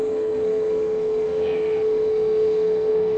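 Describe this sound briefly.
Steady meditation background drone: one pure, unwavering tone with faint higher overtones.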